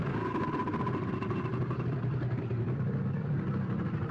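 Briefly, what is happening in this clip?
Crocodile growling.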